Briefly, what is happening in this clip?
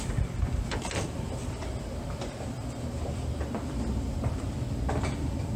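A steady low rumble with a few knocks.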